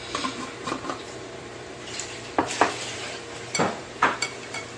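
Small metal whisk stirring yogurt with onion, tomato and cumin on a ceramic plate: irregular clinks and scrapes against the plate, louder in the second half.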